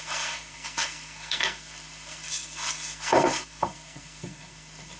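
Wooden pieces handled on a workbench: a glued wooden strut is picked up and set into the stool frame, giving a few light knocks and scrapes, the loudest a bit past three seconds in.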